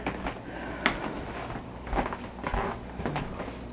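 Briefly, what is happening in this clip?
Footsteps and handling noise with a few light knocks over a low steady hum, as a small metal heat-powered wood stove fan is carried across a room to a barrel stove.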